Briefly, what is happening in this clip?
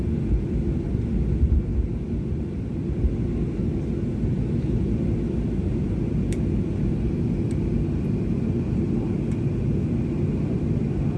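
Cabin noise of a Boeing 737 rolling out on the runway just after landing.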